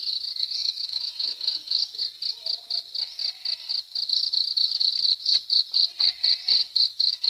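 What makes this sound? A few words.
insect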